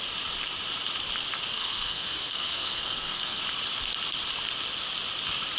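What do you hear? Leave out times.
Steady rain hiss mixed with a shallow stream running over stones, with a few sharp drop ticks scattered through it.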